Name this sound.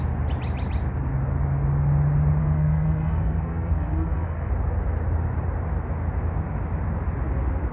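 bird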